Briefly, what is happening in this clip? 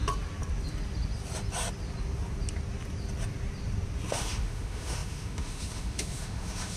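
Steel cleaver knocking on a wooden cutting board as a tomato is sliced.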